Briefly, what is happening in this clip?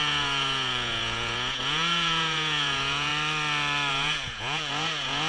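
Top-handle two-stroke chainsaw cutting into eucalyptus wood at high revs, its pitch sagging and recovering under load as the chain bites.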